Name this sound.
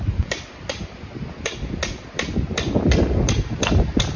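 hammer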